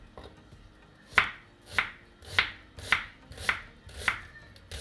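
Kitchen knife slicing a halved onion on a wooden cutting board. From about one and a half seconds in, there is a steady run of cuts, about two a second, each a short slicing swish that ends in a knock of the blade on the board.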